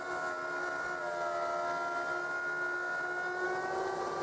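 Router in a router table cutting a dado across a plywood board, its motor running with a steady high whine. The pitch dips slightly partway through as the bit takes the load, then comes back up.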